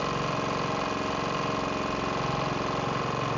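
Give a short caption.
Small single-cylinder gasoline generator (SV2200, 1.5 kW single-phase) running steadily after a capacitor replacement, working normally with its power output restored.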